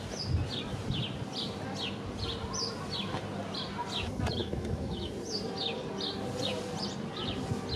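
Small birds chirping in quick succession: short, high notes that slide downward, about two or three a second, over a faint steady hum.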